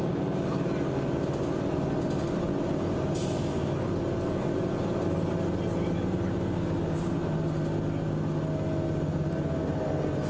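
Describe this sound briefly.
Inside a 2002 Blue Bird CS transit bus on the move: its Cummins ISC diesel engine and Allison B400R automatic transmission running steadily, with a steady whine over the engine and a few sharp rattles.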